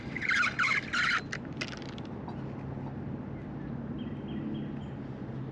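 A bird's harsh calls: a quick series of loud, rasping notes about half a second in, over a faint steady low hum.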